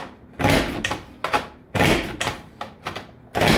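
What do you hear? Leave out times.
Border Maker punch cartridge (Sunshine Arches) pressed down repeatedly through yellow cardstock in its paper guide.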